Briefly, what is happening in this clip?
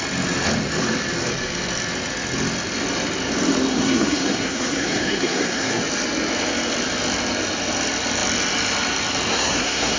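Samhongsa-built HO-scale brass model of a Southern Pacific U50 diesel locomotive running along its track, its motor and gear drive making a loud, steady mechanical noise: a very noisy running mechanism.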